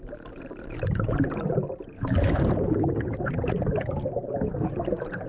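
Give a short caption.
Water sloshing and bubbling heard underwater by the camera, swelling and easing in surges as the diver swims along the seabed and up toward the surface.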